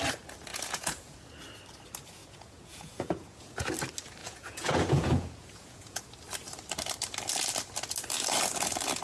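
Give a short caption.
Cardboard trading-card box being opened: a Westcott cutter slitting the seal, the cardboard tearing and the flaps scraping.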